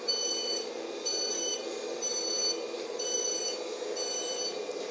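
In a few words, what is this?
reversing beeper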